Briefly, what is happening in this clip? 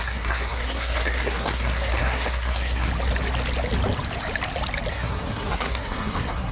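Heavy trucks crossing a long concrete road bridge, a steady rumble of engines and tyres that grows louder as they come nearer.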